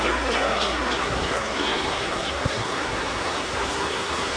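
Outdoor ambience with a small bird chirping: a quick run of about eight short, falling chirps in the first two seconds, then a few scattered calls, over a steady background hiss.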